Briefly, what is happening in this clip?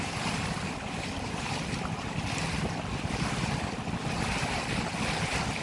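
A boat engine running with a steady low hum, water rushing past the hull, and wind buffeting the microphone.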